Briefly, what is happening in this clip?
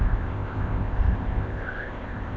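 City street traffic: motor vehicles running past in a steady rumble.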